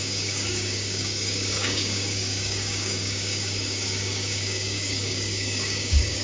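Steady low hum in a kitchen, with a faint clink of dishes being handled at the sink about one and a half seconds in and a single dull, low thump near the end.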